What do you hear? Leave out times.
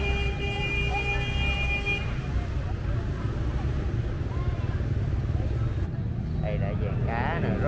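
Street traffic, mostly motorbikes, with engines running steadily.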